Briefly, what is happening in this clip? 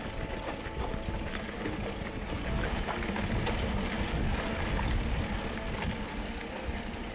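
Mountain bike riding down a dirt trail: a steady rumble of tyres on the ground, with scattered clicks and knocks as the bike rattles over bumps.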